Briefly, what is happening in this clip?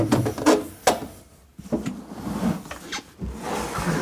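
A built-in dishwasher being shoved into its cabinet opening a few inches at a time: irregular scraping and rubbing of the machine against the floor and cabinet sides, with a few knocks.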